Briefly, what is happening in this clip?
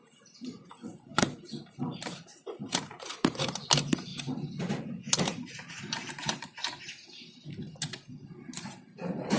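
Irregular clicks, taps and short scrapes as an opened metal computer power supply case and a screwdriver are handled.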